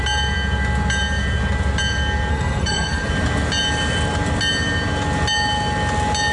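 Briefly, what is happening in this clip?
CN freight train led by a GE C40-8M and an EMD SD40-2W diesel locomotive approaching, its horn held in one long steady blast.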